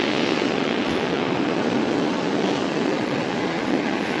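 Ocean surf breaking on a sandy beach, a steady wash of noise.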